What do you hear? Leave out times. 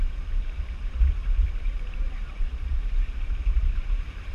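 Small stream trickling and splashing over rocks in a low cascade, a steady watery hiss, with a fluctuating low rumble of wind or handling on the microphone underneath.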